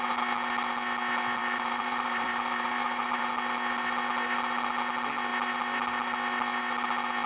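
Electric motors of a multirotor drone running at a steady idle, a constant whine made of several tones.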